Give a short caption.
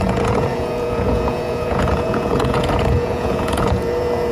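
Electric hand mixer running, its beaters whipping cream cheese, butter and powdered sugar in a glass bowl, with repeated knocks of the beaters against the bowl.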